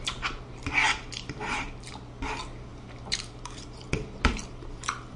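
Close-miked chewing and wet mouth sounds of a man eating instant noodles, in irregular short bursts, with two sharp knocks a little past three and a half seconds in.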